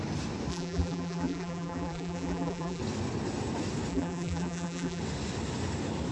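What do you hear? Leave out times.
Indian Railways express train coaches rolling past at a station platform. The wheels keep up a steady loud rumble.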